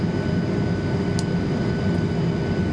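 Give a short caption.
Steady cabin noise of a Boeing 737-800 in flight: the rush of air and the hum of its CFM56-7B jet engines. A few steady tones sit over it, the strongest low and humming.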